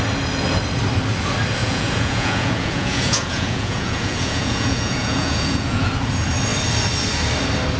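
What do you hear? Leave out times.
Double-stack intermodal train's loaded well cars rolling past: a loud, steady low rumble of steel wheels on rail. High-pitched wheel squeal comes and goes, with a few sharp clicks.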